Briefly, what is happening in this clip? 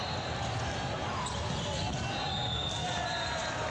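Busy volleyball gym: voices and calls of players and onlookers in a large hall, with sneakers squeaking in short high chirps on the hardwood court and scattered thuds of volleyballs being hit and bounced.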